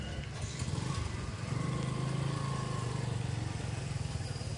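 Street traffic: a motor vehicle's engine running close by, a steady low rumble that grows louder about two seconds in and then eases.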